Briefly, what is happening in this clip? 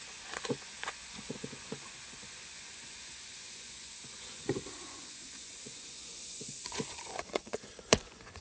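Freshly poured cola fizzing in a plastic cup.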